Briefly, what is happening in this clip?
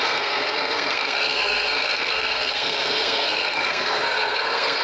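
Simulated diesel engine sound from an RC model's sound module running steadily with an even low chugging, over the whine of the CAT 963D track loader model's electric drive motors and gears, which rises and falls again and again as the loader drives and turns.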